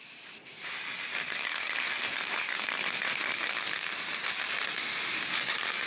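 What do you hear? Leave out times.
Aerosol spray can of grey primer hissing in long sprays.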